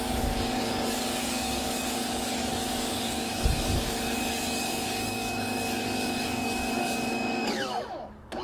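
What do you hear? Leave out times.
Electric pressure washer driving a foam cannon, its motor running steadily with a whine and a hiss of spray.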